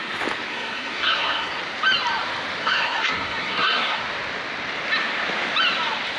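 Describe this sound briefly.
Seabirds calling from a cliff colony.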